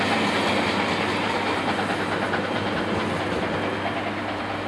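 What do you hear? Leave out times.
A steam-hauled passenger train behind BR Standard Class 7 'Britannia' locomotive 70013 running past, its wheels clattering rapidly over the rail joints.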